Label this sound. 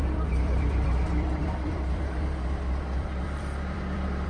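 truck engine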